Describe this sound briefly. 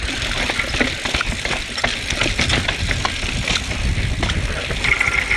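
Mountain bike riding down a dry dirt singletrack: tyres running over dirt and rocks, with a steady stream of short rattles and knocks from the bike over the bumps, and wind rumbling on the camera microphone.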